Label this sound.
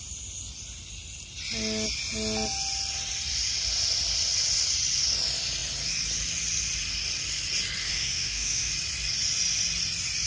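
running water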